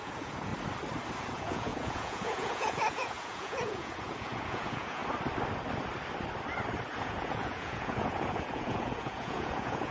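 Sea surf washing up a sandy beach in a steady rush, with wind buffeting the microphone.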